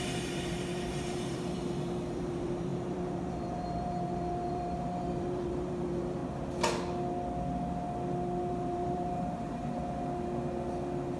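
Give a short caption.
A JR East 485 series electric train standing at a platform, its onboard machinery giving a steady hum of several even tones.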